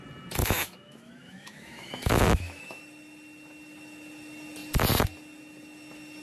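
MIG welder tack-welding thin sheet-metal patch panel: three short bursts of sizzling arc, each well under half a second, a couple of seconds apart. A steady low hum comes in about halfway through.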